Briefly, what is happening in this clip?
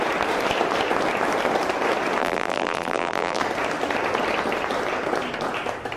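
Audience applauding.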